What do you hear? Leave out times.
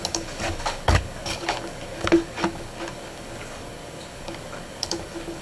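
Scattered computer mouse clicks and keyboard keystrokes, irregular and quiet.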